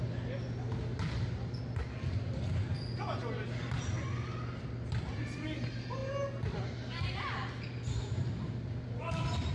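Balls thudding on a hardwood gym floor and being struck by hands, about seven sharp knocks at irregular spacing, each echoing in a large hall, over a steady low hum.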